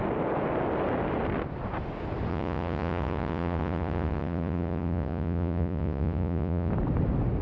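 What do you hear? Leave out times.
Wind noise from the airflow of a paraglider in flight buffeting the microphone: a steady rushing that swells and eases.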